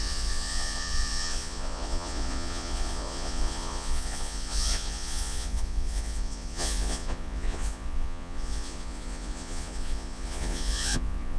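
Traxxas TRX-4M micro RC crawler running over rock: its small brushless motor and geared drivetrain whine, with the pitch shifting as the throttle changes, while the tyres and chassis scrape and knock on the rocks.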